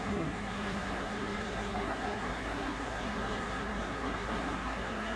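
Engine of a truck-mounted core drilling rig running steadily, a constant low hum with an even drone.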